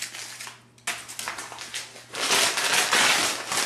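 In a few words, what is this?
paper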